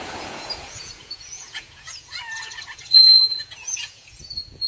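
Parrots calling from the palm trees: many short chirps and squawks, with one loud, harsh screech about three seconds in. A soft rushing noise runs through the first second.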